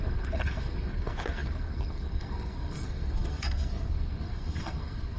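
A hooked fish splashing at the water's surface while being played on a pole, a few short sharp splashes over a steady low rumble.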